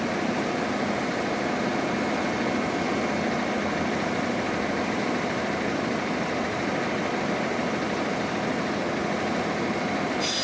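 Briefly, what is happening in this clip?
JR 201 series electric commuter train standing at a platform, its onboard equipment running with a steady hum and faint whining tones.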